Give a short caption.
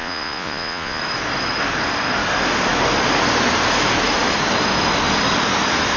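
A road vehicle passing by.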